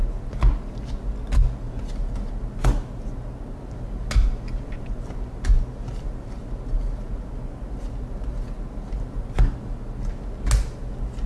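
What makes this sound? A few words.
trading cards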